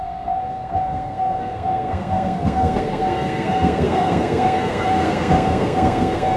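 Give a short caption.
Japanese railway level-crossing alarm ringing in quick, even dings on one tone.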